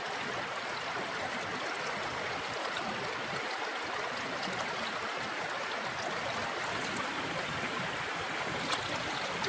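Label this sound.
stream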